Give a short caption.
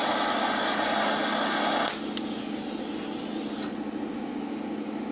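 DC TIG welding arc running steadily with a hiss on a taper bearing's steel outer race, melting the race's base metal without filler rod so it shrinks free of the bore.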